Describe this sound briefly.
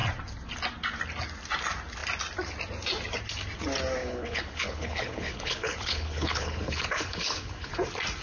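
Newborn Rhodesian Ridgeback puppies nursing, with many small wet suckling and smacking clicks throughout.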